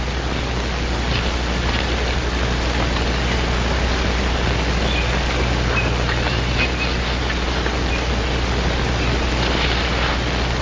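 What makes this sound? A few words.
film soundtrack hiss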